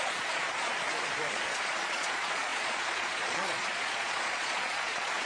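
Studio audience applauding steadily, with a few voices in the crowd, the applause dying away near the end.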